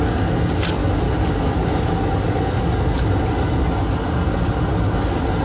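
Steady low hum of workshop background noise, with a few faint clicks from a laptop being handled, the clearest one near the end.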